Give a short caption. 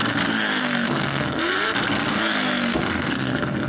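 Car engine revved over and over.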